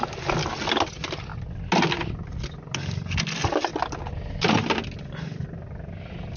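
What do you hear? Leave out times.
Shells, rocks and sea urchins clattering in a plastic bucket as a hand rummages through the catch.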